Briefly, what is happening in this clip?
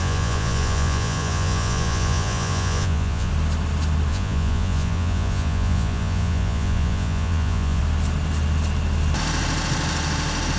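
Steady low machine hum like an idling engine.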